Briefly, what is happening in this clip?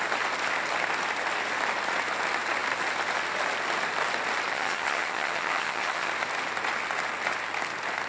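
Concert audience applauding.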